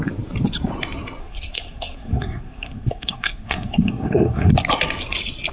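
Small clicks and soft low thumps picked up close to a clip-on lapel microphone as the wearer moves, the loudest thumps coming about four to four and a half seconds in.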